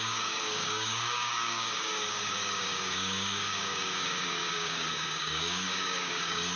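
TVS 50 Champ moped's 50 cc single-cylinder two-stroke engine revved hard while standing still, its pitch rising and falling again and again.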